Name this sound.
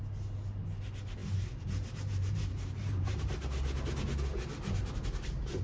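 leather rubbing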